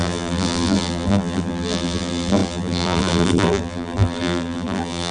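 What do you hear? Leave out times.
Wooden drawers being slid onto their rails in a wooden pantry cabinet.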